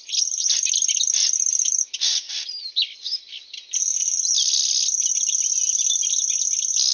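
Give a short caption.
High-pitched insect trilling.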